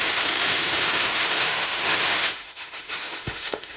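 Clear plastic packaging bag crinkling and rustling as it is handled and pulled open, dying down about two and a half seconds in.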